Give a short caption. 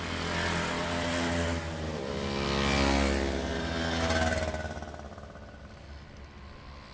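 Several vintage mopeds riding past one after another, their small two-stroke engines buzzing and dropping in pitch as each goes by.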